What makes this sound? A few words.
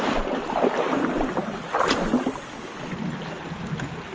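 river water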